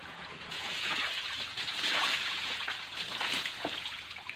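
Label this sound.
water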